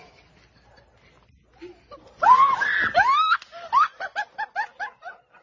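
A loud, high-pitched vocal shriek with arching pitch, then a fast run of short pitched pulses, about four a second, fading out.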